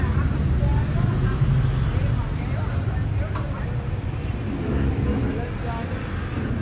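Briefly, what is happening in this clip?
City street traffic.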